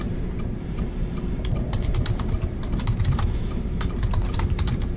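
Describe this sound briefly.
Typing on a computer keyboard: faint irregular key clicks over a low steady hum.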